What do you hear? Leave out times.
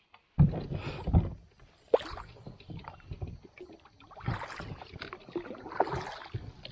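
Double-bladed paddle working an inflatable kayak through the water.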